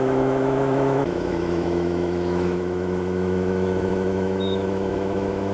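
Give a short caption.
Kawasaki ZX-10R's inline-four engine running at steady revs on the move.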